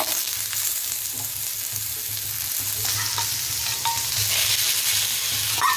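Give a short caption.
Oil sizzling in a nonstick frying pan as garlic, green chillies and onion are stir-fried and stirred with a spoon.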